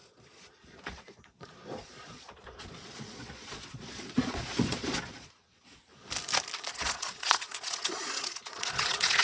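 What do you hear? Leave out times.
Clear cellophane wrapper of a 1990 Topps cello pack of baseball cards crinkling and tearing as it is pulled open by hand.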